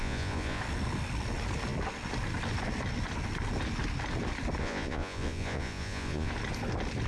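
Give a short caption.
Wind buffeting a GoPro's microphone over the rumble of a ProPain Tyee enduro mountain bike rolling over a rough trail, with many small knocks and rattles from the bike.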